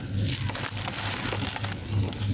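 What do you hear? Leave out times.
Hands crushing and crumbling blocks of compressed sand, a dense gritty crunching and crackling as the blocks break apart and loose grains run through the fingers. A steady low hum runs underneath.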